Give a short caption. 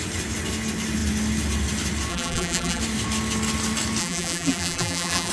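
Model trains running along the track.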